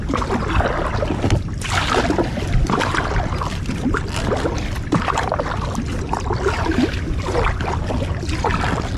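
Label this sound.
kayak paddle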